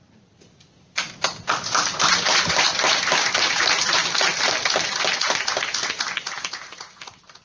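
A small audience applauding: hand claps start suddenly about half a second in, run as a dense patter, then thin out and fade away near the end.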